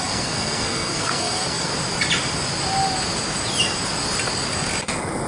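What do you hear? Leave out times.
Steady high-pitched drone of forest insects.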